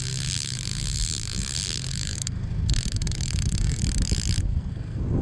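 Boat motor running steadily at trolling speed, under a hiss of wind and water. The high hiss drops out briefly about two seconds in and again near the end.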